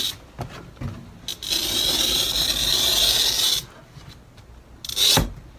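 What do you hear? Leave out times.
Glass cutter's wheel scoring a pane of window glass along a straightedge, pressed down hard.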